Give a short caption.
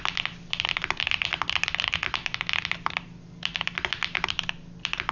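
Typing on a Cykle7 custom mechanical keyboard with filmed, lubed Akko V3 Pro Creamy Black switches, a PC plate, full foam and PBT keycaps.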